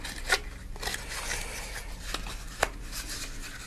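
Stiff black cardboard insert from a mouse box being handled and flexed open, rustling, with a few sharp clicks and snaps of the card.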